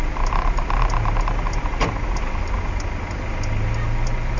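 Car engine idling, heard from inside a stopped car's cabin as a steady low rumble and hum, with faint regular ticking about three times a second and one sharp click about two seconds in.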